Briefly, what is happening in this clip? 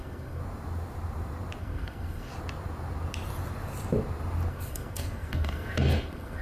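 Small handling sounds at a wooden table.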